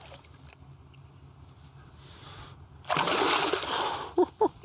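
A big redfish splashing at the surface beside the kayak about three seconds in as it is let go, followed near the end by a quick run of about five short sharp knocks.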